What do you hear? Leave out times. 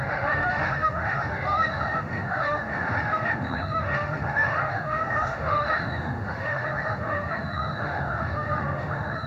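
A large flock of geese honking on the wing, many calls overlapping into a continuous clamour that holds steady throughout.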